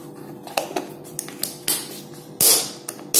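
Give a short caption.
Small hard plastic sealed storage case being handled, with scattered plastic clicks and knocks as its latches and lid are worked.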